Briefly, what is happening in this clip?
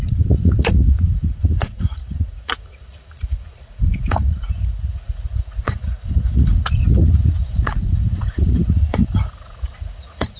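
A knife chopping fish on a cutting board.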